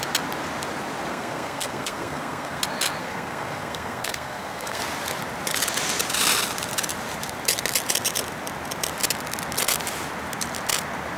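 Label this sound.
ferro rod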